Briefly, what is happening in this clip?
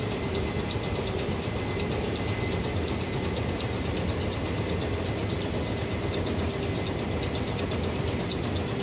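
Akasaka marine main diesel engine running steadily: a loud, even engine-room din with a faint steady high whine over it.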